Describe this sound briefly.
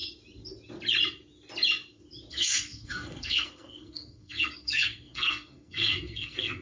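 Budgerigars chirping and chattering.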